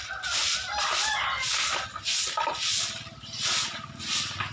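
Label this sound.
broom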